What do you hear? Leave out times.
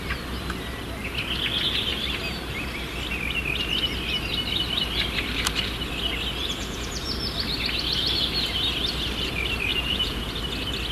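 Songbirds singing in a spring chorus.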